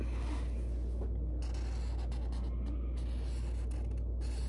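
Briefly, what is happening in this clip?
Felt-tip marker rubbing on notebook paper in quick, irregular strokes as a drawing is coloured in, over a steady low hum.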